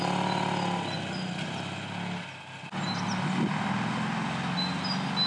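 Engine of an old panel van running steadily as it drives off, a low, even hum that dips briefly about two and a half seconds in. Birds chirp in the second half.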